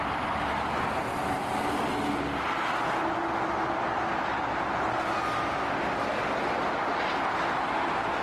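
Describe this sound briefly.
Steady motorway traffic: continuous tyre roar from cars and heavy lorries at speed, under a low engine hum from the lorries.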